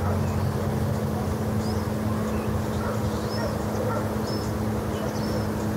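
Lakeside evening ambience: scattered faint, short bird chirps over a steady low hum.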